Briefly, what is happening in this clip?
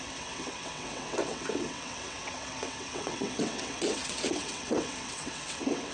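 Kittens at play.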